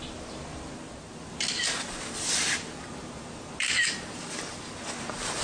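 Cell phone camera shutter sound, twice: a short burst of clicks about one and a half seconds in and another about three and a half seconds in, with a brief rustle between.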